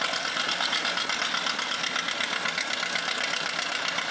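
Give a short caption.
Old green John Deere tractor engine running with an even pulsing beat while hooked to the pulling sled.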